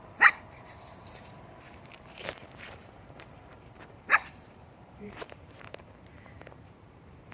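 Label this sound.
dog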